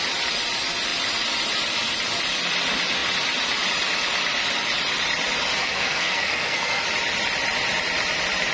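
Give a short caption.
Band sawmill blade cutting lengthwise through a teak beam: a loud, steady, high-pitched sawing noise that holds unchanged throughout.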